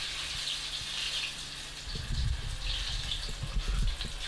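Hot oil sizzling in a steel kadhai as gram-flour pakora batter is dropped in by hand, the hiss swelling and easing with each addition. Dull low knocks join in from about two seconds in.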